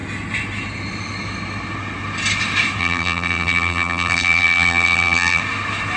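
An N scale DCC locomotive's sound decoder plays a horn through the model's small speaker. A steady high horn note is held for about a second, starting just past four seconds in, and ends with a short upward bend. It starts again just before the end, after a couple of short hissing sounds earlier on.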